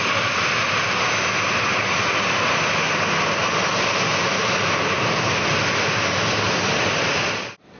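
Jet engines of a Boeing 737 airliner running at low taxi power as it rolls onto the stand: a steady, even rush with a faint high whine, cutting off just before the end.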